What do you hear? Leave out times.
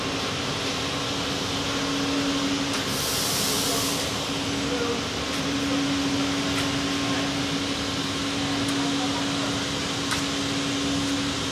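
Packaging-line machinery running with a steady hum and one constant tone.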